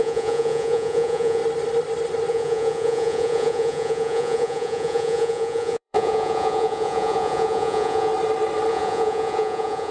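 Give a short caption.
Siphon-nozzle oil spray burner firing through a steel burner tube: a steady roar carrying a strong, even humming tone.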